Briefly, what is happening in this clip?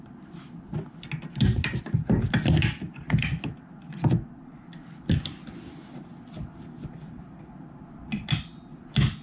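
Steel fixture parts, a locking clamp and a stone block being handled and fitted together: irregular clicks, clinks and knocks of hard parts against each other, with a few sharper clunks.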